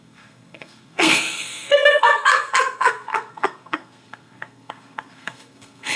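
A burst of laughter: a sudden breathy outburst, then a run of 'ha' pulses that start loud and quickly grow fainter and further apart, trailing off. A short breathy sound near the end.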